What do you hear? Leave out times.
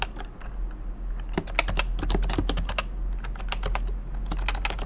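Continuous typing on a Topre REALFORCE R2 keyboard with non-silenced 45 g electrostatic capacitive switches: a dense run of key clacks, with a couple of brief pauses.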